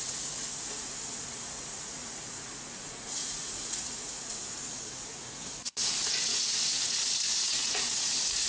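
Chopped onion and capsicum sizzling in oil in a stainless steel kadai while being stirred. The sizzle cuts out briefly about five and a half seconds in and is louder afterwards, with scraping strokes.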